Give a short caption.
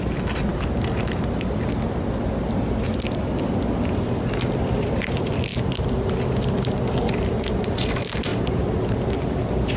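Shih Tzu puppy chewing and biting dry leaves.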